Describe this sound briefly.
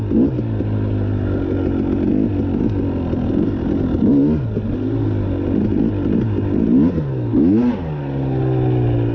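Dirt bike engine being ridden hard, its pitch climbing and dropping again and again as the throttle is worked and the gears change.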